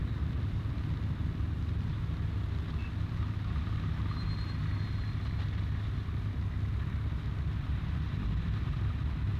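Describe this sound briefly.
Bomber aircraft engines running, heard from outside the aircraft: a steady low rumble.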